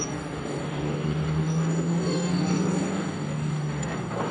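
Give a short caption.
Car engine running, heard from inside the cabin.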